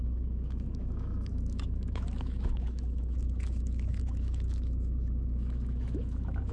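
Boat engine running with a steady low hum, with scattered short clicks and scrapes from handling on deck.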